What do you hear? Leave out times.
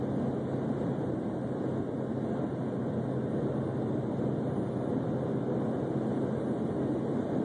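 A car cruising steadily at highway speed, with an unbroken rush of tyre and road noise and a low engine hum underneath.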